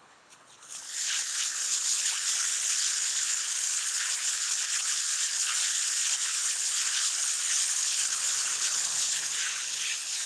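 Water gushing from an outdoor standpipe onto a concrete slab, starting about half a second in, running steadily, and cutting off near the end.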